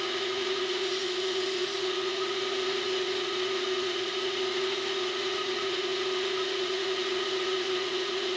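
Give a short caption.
A vacuum cleaner running loud and steady, a constant whine over rushing air, driving a Lego air engine.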